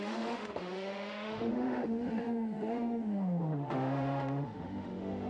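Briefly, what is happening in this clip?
Ford Escort RS Cosworth rally car's turbocharged four-cylinder engine driven hard, its pitch climbing under acceleration and dropping several times at gearshifts and lift-offs.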